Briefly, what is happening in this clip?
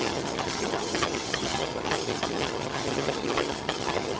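Loaded freight train of open coal wagons rolling past at speed: steady wheel clatter over the rail joints in a continuous rumble.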